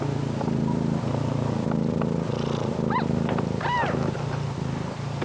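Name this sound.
cat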